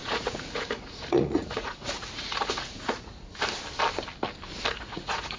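An irregular run of small clicks, smacks and rustles, the loudest knock about one and a half seconds in: mouth and lip noises after a sip of whisky, and a stemmed nosing glass being handled and set down on a wooden barrel top.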